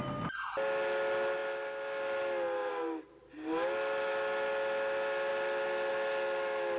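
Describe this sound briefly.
Train whistle blowing five long multi-note blasts, each sliding up in pitch as it opens and down as it closes, with a couple of short toots between them.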